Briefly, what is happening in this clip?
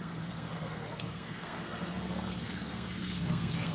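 Baby macaque giving short high squeaks.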